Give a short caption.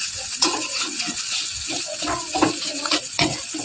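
Metal spoon stirring and scraping a spiced mixture around a metal kadai over a gas flame, with irregular clinks and scrapes against the pan over a light sizzle.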